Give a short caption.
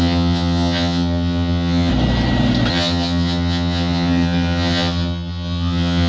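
Peterbilt 320 garbage truck with an Amrep automated side loader, its engine revving up, holding and dropping back several times to drive the hydraulics as the arm lifts and dumps carts. A whine rises and falls with each rev, over clattering of carts and garbage.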